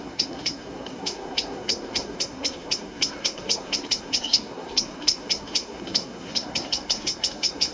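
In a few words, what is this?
chirping animal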